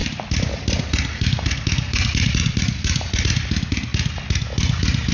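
Consumer firework cake (multi-shot repeater) firing shot after shot in a fast, even string of sharp pops, about five a second, that stops suddenly at the end as the cake finishes.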